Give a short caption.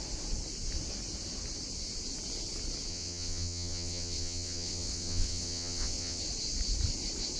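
Steady, high-pitched insect chorus: a continuous shrill buzz that does not let up.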